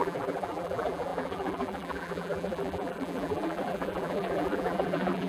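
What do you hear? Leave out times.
BR Standard Class 7 'Britannia' two-cylinder Pacific steam locomotive working hard as it approaches with a train, its exhaust and running noise growing steadily louder.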